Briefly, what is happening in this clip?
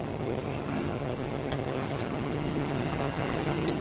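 Peterbilt 389 semi truck's diesel engine running steadily, heard from inside the cab.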